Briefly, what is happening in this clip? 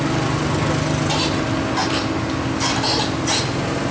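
Komatsu PC130 hydraulic excavator's diesel engine running steadily.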